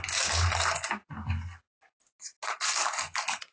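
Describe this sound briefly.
Foil trading-card pack wrapper crinkling and tearing as it is opened, in three main bursts with smaller rustles and handling knocks between them.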